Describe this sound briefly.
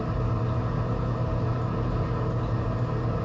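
Steady electrical hum of a small motor, with a low drone and fainter higher tones, unchanging throughout.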